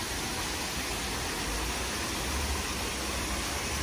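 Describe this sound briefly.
Steady rushing and splashing of a small cascade falling from the rocks into a lake.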